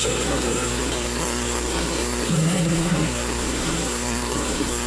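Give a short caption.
Steady electrical mains hum, with a few faint brief clicks scattered through it.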